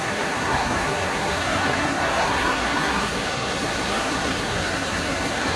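Steady background hiss of an empty hall's room tone, with a few faint, short, high-pitched sounds mixed in.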